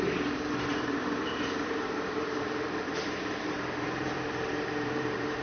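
A loud, steady mechanical hum with two held tones, unchanging throughout.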